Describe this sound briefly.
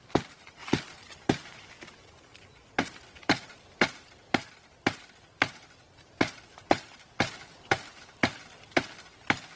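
A blade chopping into a bamboo stalk.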